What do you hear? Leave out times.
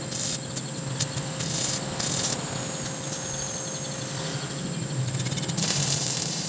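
Arc welding a steel pipe with a small inverter welder.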